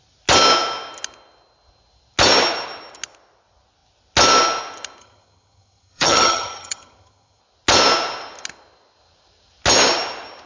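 Russian Nagant revolver firing six 7.62×38R shots at a steady pace, about one every two seconds. Each shot is followed by the clang of the steel gong target ringing and dying away over about a second.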